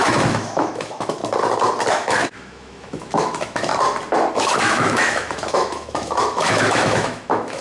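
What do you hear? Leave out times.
Speed Stacks plastic sport-stacking cups being stacked up and down at speed: a fast clatter of cups clacking together and tapping on the stacking mat.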